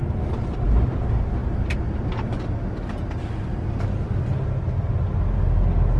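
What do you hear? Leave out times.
Semi truck's engine and road noise heard inside the cab while driving.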